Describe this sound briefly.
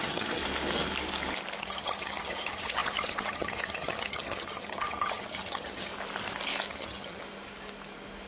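Coconut-milk curry sauce bubbling at a simmer in a stainless steel pan while it is stirred with a silicone spatula.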